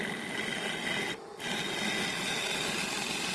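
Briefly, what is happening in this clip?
Lathe gouge cutting into a spinning segmented wooden platter.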